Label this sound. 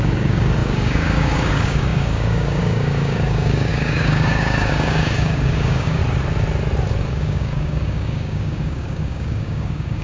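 vehicle engine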